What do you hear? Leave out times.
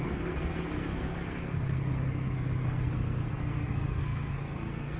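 Motorcycle engine running steadily while being ridden.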